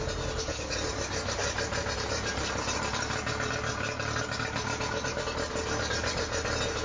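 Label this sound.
outboard motor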